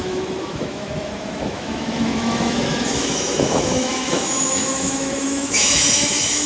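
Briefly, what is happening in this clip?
Southern Class 313 electric multiple unit pulling away, its motors whining up in pitch as it gathers speed.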